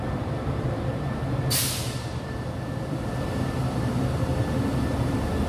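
SRT QSY-class diesel-electric locomotive running as it pulls a train into the platform, a steady low engine hum that grows slowly louder as it nears. A short burst of air hiss about one and a half seconds in.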